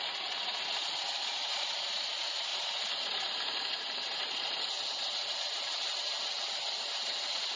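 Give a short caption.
Bench-top belt-and-disc sander running with small wooden pieces held against its sanding belt: a steady, loud hiss of abrasive on wood over the motor's hum.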